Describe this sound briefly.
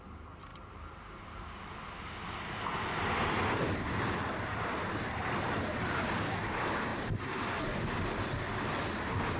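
A train passing close by on the main line.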